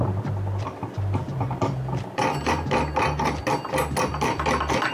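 Fast mechanical clicking, like a ratchet, as the dual monitor mount's pole clamp is tightened onto the desk. A few scattered knocks come first, and the rapid clicks start about halfway through.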